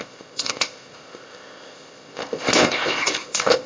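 Handling noise of small objects: a few sharp clicks and knocks, and a short rustling clatter near the middle.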